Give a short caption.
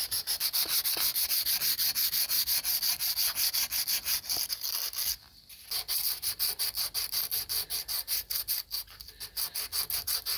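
Sandpaper rubbed by hand along the rusty steel wire of an old mouse trap, scraping in quick, even back-and-forth strokes to take off the rust.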